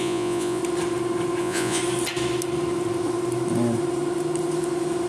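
A steady hum, with a few faint metallic clicks about two seconds in as small bolts are taken out of a camshaft timing gear with an Allen key.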